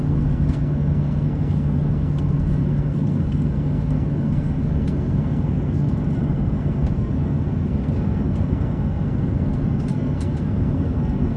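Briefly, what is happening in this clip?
Boeing 737 cabin noise while taxiing.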